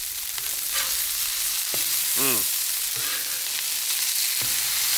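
Ground-beef burger patties sizzling steadily as they sear on the hot steel flat-top of a Blackstone 28-inch griddle, with a few sharp clicks and scrapes of a metal spatula on the griddle surface.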